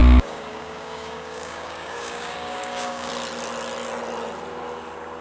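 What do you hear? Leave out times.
Engine of a radio-controlled model Cessna at full throttle on its takeoff run, heard loud from a camera mounted on the plane.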